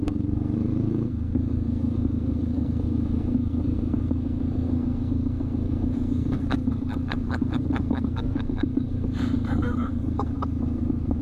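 Honda CB500X's parallel-twin engine running through an aftermarket slip-on exhaust while riding: the pitch rises for about two seconds, drops at a gear change, then holds steady at a cruise. A quick run of sharp clicks comes about halfway through.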